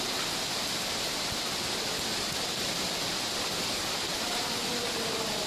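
A waterfall rushing steadily, an even hiss of falling water with no breaks, heard within a narrow rock-walled canyon.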